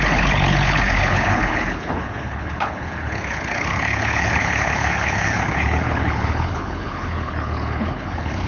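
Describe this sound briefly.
Heavy tipper trucks' diesel engines running while their hydraulic hoists raise the dump bodies.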